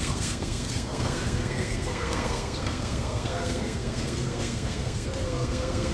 I was sitting at the station, and waited for the meeting.
I'm a little late, and the meeting could not be, so I decided to entertain myself this record on the recorder Zoom H2.
24 December 2014, 19:00